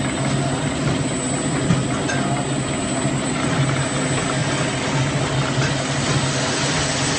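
Adhesive-tape roll cutting machine running steadily: a constant hum from its electric motor drive, with a thin steady high whine over it.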